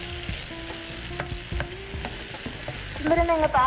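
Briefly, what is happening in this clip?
Chicken pieces in a creamy marinade sizzling in a non-stick pan on a gas burner while a spatula stirs them, with short scrapes and taps against the pan.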